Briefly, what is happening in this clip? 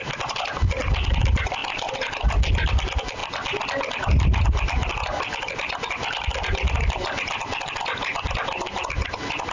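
Computer keyboard being typed on rapidly and very loud: a dense, continuous clatter of keystrokes, with irregular deep thumps underneath.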